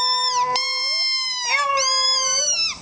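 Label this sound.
dog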